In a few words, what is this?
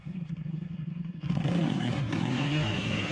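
ATV engine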